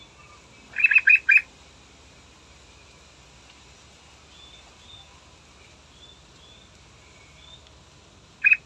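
Yellow-vented bulbul (trucukan) singing two short bursts of about four quick notes, about half a second in and again near the end, with faint high chirps in between.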